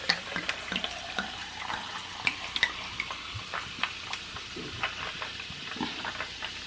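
Sparkling water being poured from a glass bottle into a tumbler, fizzing with a steady hiss and many small crackling pops.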